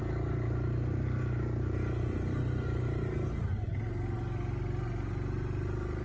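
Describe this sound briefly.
ATV (four-wheeler) engine running under way on a rough dirt trail. The engine note shifts up and down with the throttle several times.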